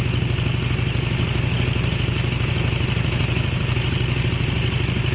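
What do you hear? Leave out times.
Harley-Davidson Electra Glide's 1340 cc Evolution V-twin running at a steady cruise, its exhaust note through an aftermarket fish-tail silencer, heard from on board the moving sidecar rig.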